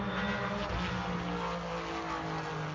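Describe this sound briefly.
IMSA sports cars racing past at full speed, several engines running loud at once with their notes overlapping and shifting in pitch as they go by.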